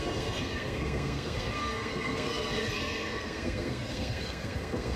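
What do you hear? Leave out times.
Intermodal freight cars loaded with trailers and containers rolling past at speed: a dense rumble with a steady rhythmic clatter of wheels over the rail and wavering high wheel squeals.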